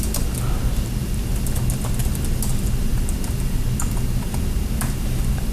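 Typing on a computer keyboard: quiet, irregular keystrokes as a line of code is entered.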